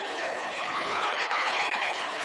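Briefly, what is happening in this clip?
Tennis rally on a clay court.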